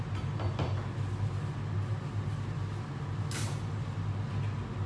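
Steady low hum of a commercial kitchen extractor hood fan running. A couple of light knocks of a knife on a plastic cutting board come in the first second, and there is a short hiss about three and a half seconds in.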